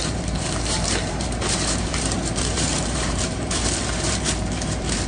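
Packaging rustling and crinkling continuously as a wrapped item is unwrapped by hand, over a low steady background hum.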